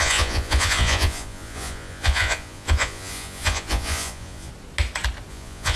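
Computer keyboard typing: quick runs of key clicks in irregular clusters, with short pauses between them.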